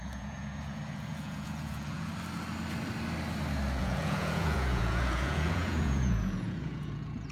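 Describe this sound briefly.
Dodge Nitro SUV's engine pulling through soft sand, revving up and down in several surges.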